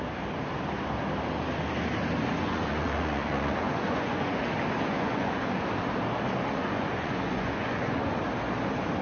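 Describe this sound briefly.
City street traffic.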